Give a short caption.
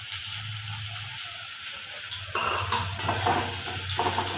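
Sliced onions sizzling steadily in hot mustard oil and ghee in a metal kadai.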